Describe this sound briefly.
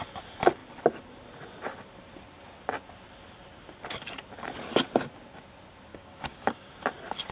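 Cardboard trading cards handled one at a time in the hands, with irregular sharp clicks and short sliding scrapes as each card is moved off the stack.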